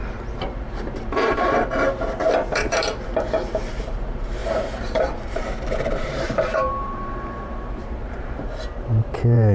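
The inner chassis of a Ugreen DXP4800 Plus NAS sliding out of its outer case, with scraping and rubbing in a run of bursts over about five seconds and a brief squeal at the end of the slide. A low thud comes near the end, as the freed frame is set down.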